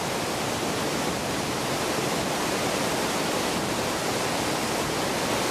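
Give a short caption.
Deerfield River water pouring over the crest of a low dam's spillway and crashing onto the rocks below: a loud, steady rushing roar of falling water.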